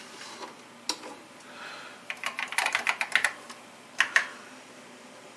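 Typing on an Apple IIe keyboard, with a quick run of about ten keystrokes keying in a DOS SAVE command. Two louder key presses follow near the end.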